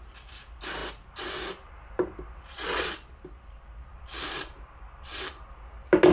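Aerosol cleaner sprayed in about six short hissing bursts, washing fouling off rifle-cleaning gear. Near the end come a few sharp knocks, the loudest sounds here.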